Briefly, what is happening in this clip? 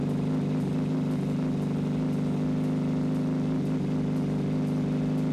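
Kawasaki Z900's inline-four engine, just started and idling steadily with no revving.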